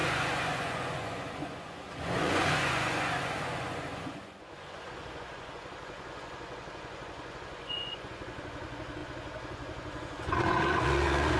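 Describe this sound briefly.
Twin-turbo V8 of a Mercedes-Benz G500 4x4² through a BRABUS valve-controlled exhaust, revved in short throttle blips with a steady idle between them.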